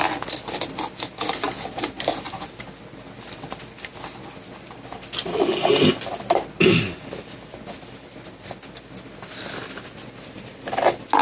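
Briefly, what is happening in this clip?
A small dog licking out an empty plastic yogurt cup while pawing and pushing it across a wooden floor.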